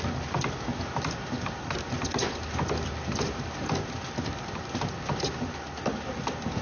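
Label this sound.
bat rolling machine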